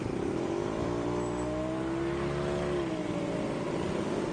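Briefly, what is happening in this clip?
A motor vehicle's engine running loudly and steadily, its pitch rising and falling several times as it speeds up and slows down.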